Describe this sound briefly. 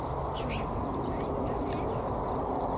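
Four Rolls-Royce RB211-524D engines of a Boeing 747-200 freighter running steadily at low power as it taxis along the runway, a distant even rumble. Short bird calls come over it again and again.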